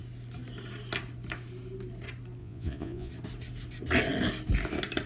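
Pencil scratching lightly on paper while drawing, over a low steady hum, with a couple of light taps just over half a second in. Near the end comes a louder, short breathy sound.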